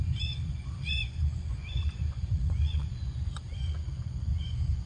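Short, high chirping calls from a bird, repeating roughly once a second, over a steady low rumble, with a few faint clicks.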